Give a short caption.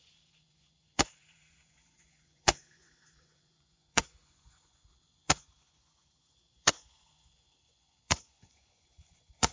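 Roman candle firework firing shot after shot.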